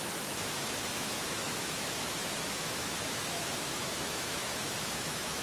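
Broad cascading waterfall pouring over many rock ledges: a loud, steady, even rush of falling water.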